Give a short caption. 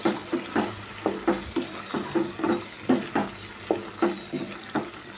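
Wooden spatula stirring thick, bubbling bread halwa in a nonstick pan.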